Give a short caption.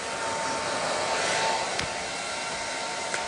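Handheld hair dryer blowing steadily while hair is dried, with a constant whine under the rush of air.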